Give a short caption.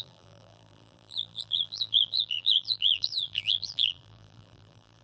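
Ultramarine grosbeak (azulão) singing: a short phrase of quick high warbled notes.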